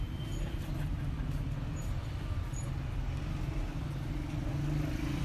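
Street traffic: a steady low rumble of car and motorcycle engines in slow-moving city traffic, a little louder near the end.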